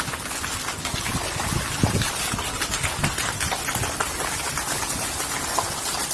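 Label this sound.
fountain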